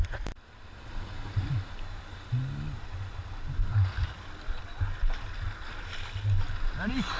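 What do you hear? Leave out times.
Ocean whitewash sloshing and gurgling around an action camera at water level in the surf.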